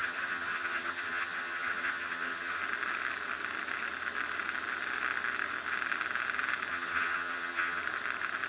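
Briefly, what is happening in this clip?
Steady cabin noise of an RV-9A light aircraft in cruise flight: engine, propeller and airflow blend into an even, unchanging hiss.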